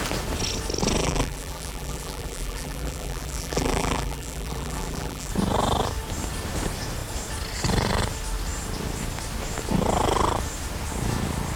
Sound effects > Animals
Cat Purring
Cat's purring Recorded with a phone.